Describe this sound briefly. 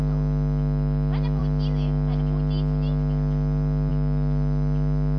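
A loud, steady electrical hum with several buzzing overtones fills the recording.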